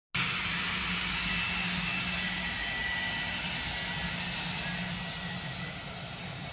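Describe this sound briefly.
Steady whine of a jet turbine on an airport ramp: several high-pitched tones held over a rushing noise and a low hum.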